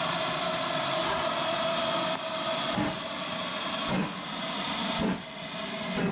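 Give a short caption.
GWR 2800-class 2-8-0 steam locomotive starting its train.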